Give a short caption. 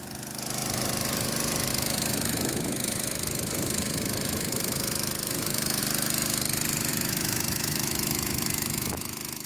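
Small engine of a portable water pump running steadily at constant speed under load, pumping water through hoses.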